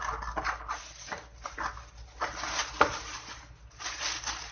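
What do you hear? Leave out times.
Plastic bag rustling and crinkling as crumbly groundbait is poured into it from a plastic basin.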